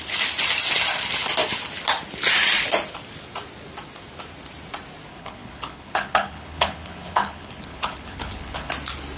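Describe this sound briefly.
Crow pecking in a stainless steel food bowl: irregular sharp taps and clicks of its beak against the metal and the seeds.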